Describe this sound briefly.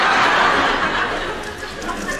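Theatre audience laughing in two waves.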